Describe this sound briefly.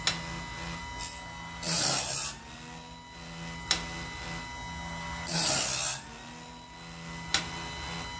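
Chainsaw-chain sharpener grinder running in a homemade automatic bandsaw blade sharpener.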